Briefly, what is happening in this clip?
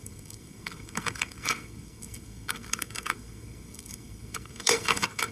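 Plastic applicator scraping and tapping in the pans of a plastic toy makeup palette: short bursts of light clicks and scratches with quiet gaps between.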